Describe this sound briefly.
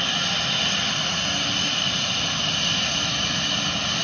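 Airbus H145 helicopter's twin turboshaft engines starting up: a steady turbine whine of several tones over a low rumble, growing steadily louder as the engines and rotor spin up.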